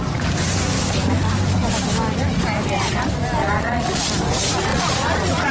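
People talking at a busy market stall, with short bursts of plastic bags rustling.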